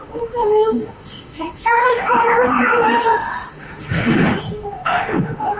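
Newborn baby monkey crying for its mother with high, wavering calls: a short one about half a second in, then a longer run of calls from about two seconds in. Two softer, rougher sounds follow near the end.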